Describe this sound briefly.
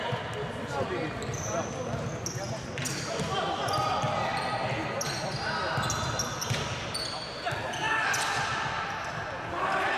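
Futsal ball being kicked and bouncing on a wooden sports-hall floor, with players calling out, all echoing in a large indoor hall.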